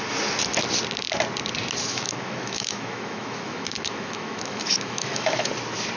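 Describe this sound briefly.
A dog close to the microphone making irregular short clicks and brief snuffling, smacking noises.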